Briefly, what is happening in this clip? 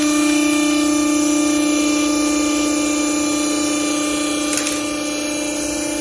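Hydraulic power unit of a vertical used-clothing baler starting up and running with a steady hum while the press plate rises and the bale is ejected.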